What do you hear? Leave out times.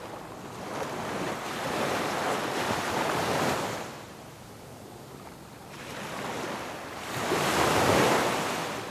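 Waves washing in, a rushing noise that rises and falls in two slow swells.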